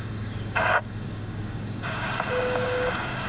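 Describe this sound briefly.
Two-way amateur radio in the chase vehicle.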